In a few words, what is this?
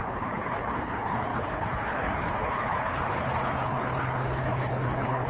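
jet engine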